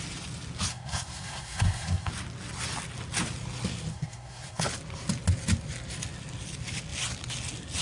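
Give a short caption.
Snow being packed and shaped by hand: irregular crunches and scrapes as snowballs are pressed and stacked together.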